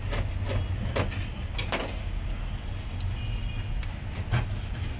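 A kitchen knife chops Oreo biscuits against a stainless-steel board: a quick run of sharp taps in the first two seconds, then it stops. A single knock comes about four and a half seconds in, over a steady low rumble of road traffic.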